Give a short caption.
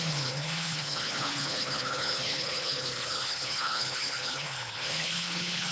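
DeWalt angle grinder with a 40-grit sanding disc sanding chainsaw-carved stump wood. The motor runs at a steady whine over a gritty hiss, dipping briefly in pitch a few times.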